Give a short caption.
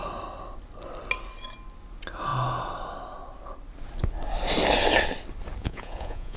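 A man chewing a mouthful of spicy instant ramen noodles, a metal fork clinking now and then against a glass bowl.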